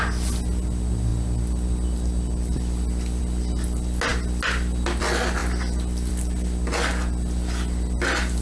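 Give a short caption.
Scattered light clinks and knocks of dishes and utensils while cooked sweet potatoes are peeled by hand.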